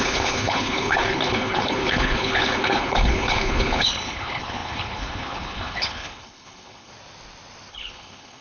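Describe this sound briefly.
A dog lapping water from a bowl, quick wet laps, over a steady high insect drone.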